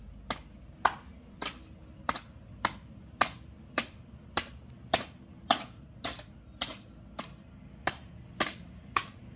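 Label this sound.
knocking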